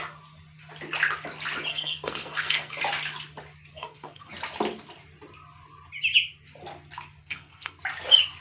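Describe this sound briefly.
Water splashing and sloshing in a plastic tub as a baby monkey swims among two ducklings, in irregular bursts, with a few short high peeps now and then.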